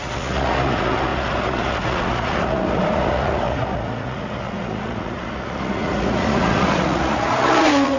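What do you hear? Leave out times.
Porsche 911 (992) GTS twin-turbo flat-six engine and exhaust driven hard.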